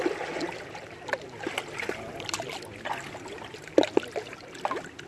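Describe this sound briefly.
Choppy lake water lapping and splashing against shoreline rocks, with irregular sharp slaps of small waves.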